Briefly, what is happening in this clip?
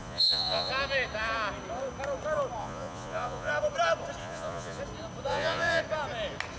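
Footballers shouting to each other across the pitch.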